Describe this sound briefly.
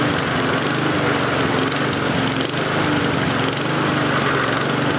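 Mountfield SV150 single-cylinder petrol lawnmower engine running just after being started, with the throttle worked between low and high revs.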